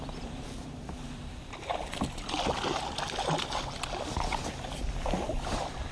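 A hooked bass thrashing and splashing at the surface beside a kayak as it is reeled in, a couple of seconds of irregular splashes mixed with a few sharp knocks.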